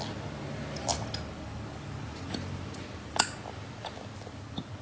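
Plastic squeeze bottle of white glue being squeezed out into a glass bowl: scattered soft clicks and squishes, with one sharper click a little before three and a half seconds in.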